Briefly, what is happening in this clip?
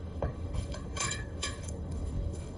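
About five sharp clinks and knocks of kitchenware, a cup against a pot and a china plate, while rice is scooped and served.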